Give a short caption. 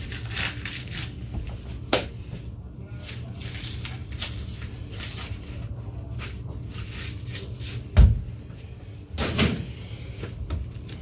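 Butcher's knife cutting and pulling at a hanging veal leg: irregular short scrapes and clicks of blade and meat handling. Underneath runs a steady low hum from the cold room's refrigeration.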